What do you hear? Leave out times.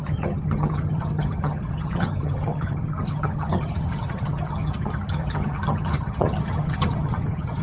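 Lake water lapping and trickling against the side of a small boat, with small splashes and drips over a steady low hum.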